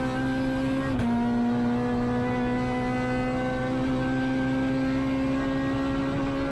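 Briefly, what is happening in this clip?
Renault Clio R3 Max rally car's 2.0-litre four-cylinder engine, heard from inside the cabin, pulling under load.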